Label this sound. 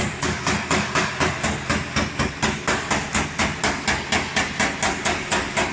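hammer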